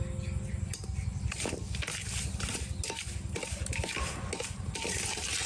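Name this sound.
clatter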